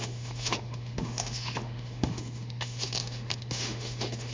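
Comic book pages being turned and handled: soft, scattered paper rustles over a steady low hum.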